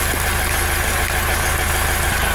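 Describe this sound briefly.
Small motor and cardboard gearing of a model bucket-wheel trencher running steadily as the wheel digs sand.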